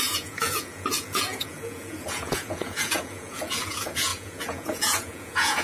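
A metal spoon scraping and knocking against a kadai while a thick curry masala is stirred and fried. The strokes are irregular, about one or two a second.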